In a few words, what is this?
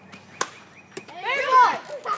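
shouting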